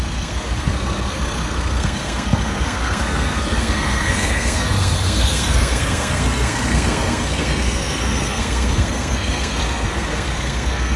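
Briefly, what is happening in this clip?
Steady hum of road traffic, cars passing on the road below.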